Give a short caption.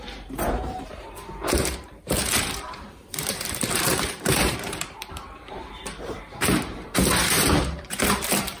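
Clear plastic bag rustling and crinkling as it is handled, in uneven bursts, with several sharp knocks from the cardboard box and its contents being moved.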